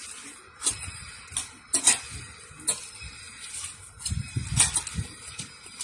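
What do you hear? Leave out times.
Metal hand trowels and a small garden shovel digging into planter soil: irregular scrapes and sharp clinks as the blades strike soil and grit.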